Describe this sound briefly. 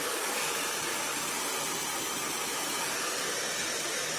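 Handheld hair dryer running steadily, blowing hot air into a frost-covered freezer compartment to melt the ice.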